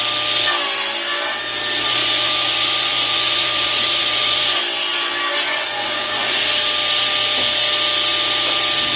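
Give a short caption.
Table saw running and crosscutting a 1½-inch-thick pine glue-up on a crosscut sled.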